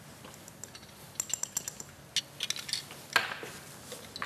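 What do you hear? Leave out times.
Light clinks and taps of glass kitchenware as a small glass dish of starch is emptied into a glass mixing bowl.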